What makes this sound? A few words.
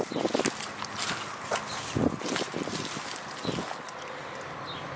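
drone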